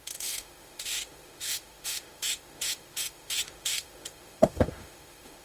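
About nine short rubbing strokes in a row, coming quicker as they go, like something being scraped or sanded by hand. Two dull knocks follow near the end, and they are the loudest sounds.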